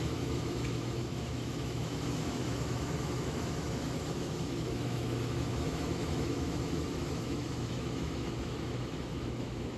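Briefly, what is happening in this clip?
Hydromassage bed running: a steady motor hum under the rushing of water jets beneath the mat, swelling and easing slowly.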